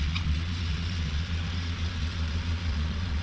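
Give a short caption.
Ford 8N tractor's four-cylinder flathead engine running steadily.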